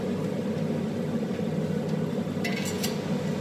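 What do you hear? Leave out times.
Metal ladle and skimmer knocking and scraping on large aluminium stockpots, in scattered clinks, over a steady low hum of kitchen noise.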